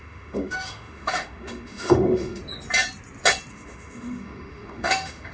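Scattered light metallic clinks and knocks from metal parts and tools being handled at a car chassis, with about five louder knocks and a brief high ring near the middle.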